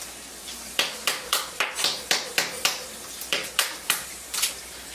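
A quick run of about a dozen sharp, hard knocks, roughly four a second, with a short break about two and a half seconds in.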